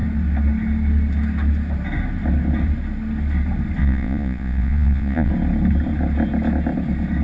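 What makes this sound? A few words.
boat motor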